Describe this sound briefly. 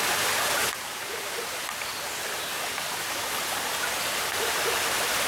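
Steady hiss of outdoor background noise.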